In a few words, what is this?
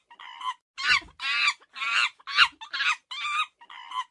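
animal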